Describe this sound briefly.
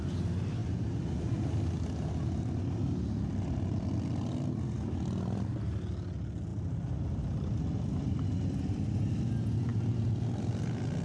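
A stream of motorcycles riding past one after another, sportbikes and cruisers mixed, their engines making a loud, continuous drone whose pitch shifts as each bike goes by.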